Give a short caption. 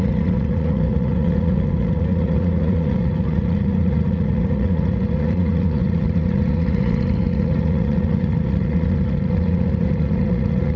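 Demolition derby car's engine running steadily at low revs.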